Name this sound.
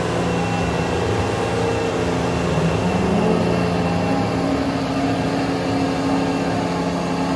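diesel truck engine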